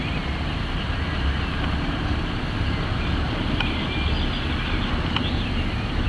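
Steady outdoor background noise with a low rumble, a few faint bird chirps and a couple of faint ticks.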